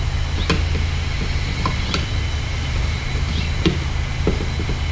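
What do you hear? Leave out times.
Scattered light clicks and taps, about a dozen at irregular intervals.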